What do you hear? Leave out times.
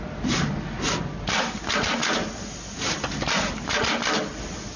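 Through-hole auto insertion machine working, its insertion head clacking sharply as it drives components into a circuit board.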